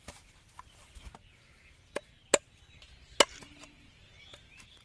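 Machete chopping into the husk of a green coconut, cutting the top open: a series of sharp, irregularly spaced chops, the loudest two about two and a half and three and a half seconds in.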